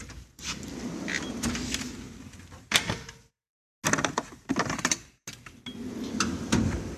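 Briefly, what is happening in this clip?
Steel tool box drawers of a Snap-on Epiq being slid shut and pulled open on their slides, with a series of sharp knocks and metallic clicks from the drawers and the tools in them.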